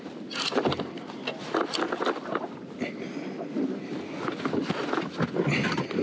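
Small boat on open water with wind on the microphone, and the irregular clicks and knocks of a heavy rod and large conventional reel being cranked while fighting a fish.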